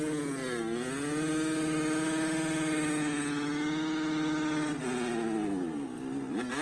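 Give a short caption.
KTM 250 dirt bike engine held at high revs in a stationary burnout, the rear tyre spinning on the ground. The revs dip sharply and climb back a few times.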